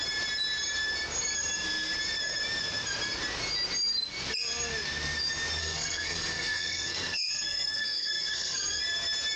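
Canadian Pacific Holiday Train's cars rolling past, their steel wheels squealing in several steady high tones over a low rumble.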